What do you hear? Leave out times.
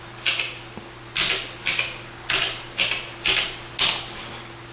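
Plastic step keys on an Elektron Digitone groovebox clicking as they are pressed, about seven taps at an uneven pace, entering steps into its sequencer. A faint steady hum sits underneath.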